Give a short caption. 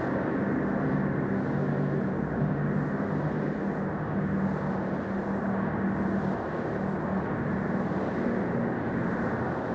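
Dark ambient drone: a steady, muffled wash of rumbling noise with low sustained tones that fade in and out.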